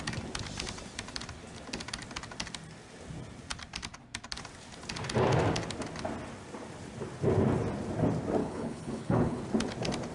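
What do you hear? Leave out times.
Rain falling steadily.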